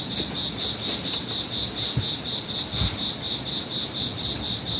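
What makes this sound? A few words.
cricket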